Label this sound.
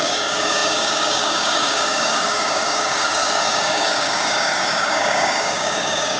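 torch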